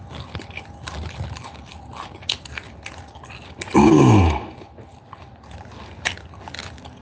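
A person chewing food close to the microphone, with soft wet mouth clicks. About three and a half seconds in comes one short, loud voiced sound from the mouth that falls in pitch.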